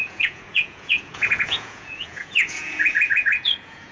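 Birds chirping: a scatter of short, high chirps, with quick runs of three or four notes about halfway through and again near the end.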